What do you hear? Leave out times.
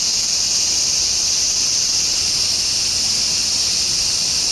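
Steady high-pitched drone of an insect chorus.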